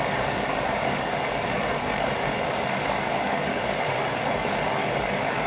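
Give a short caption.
Pressure stove burner running under a pan of melting wax: a steady, unbroken rushing sound at an even level.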